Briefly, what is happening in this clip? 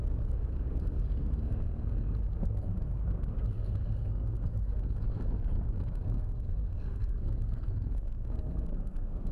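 Vehicle engine running with a steady low drone, heard from inside the cab while driving along a snow-covered road.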